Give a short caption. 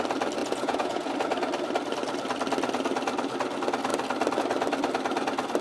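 Bernina computerized sewing machine running steadily at speed, the needle stitching in a fast, even run of strokes as fabric is moved freely under a free-motion foot.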